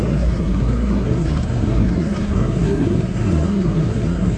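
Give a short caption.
Polaris RZR Turbo side-by-side's engine running steadily on the trail, its pitch wavering a little as the throttle changes.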